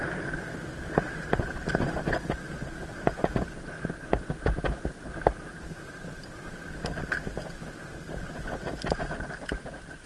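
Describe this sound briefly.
Mountain bike ridden fast along a dirt forest trail.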